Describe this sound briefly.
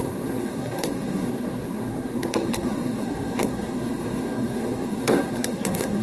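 Sparse small metallic clicks and taps from a thin hook pick working the pins of a knob lock cylinder held under a tension wrench, over a steady low hum. The clicks come irregularly.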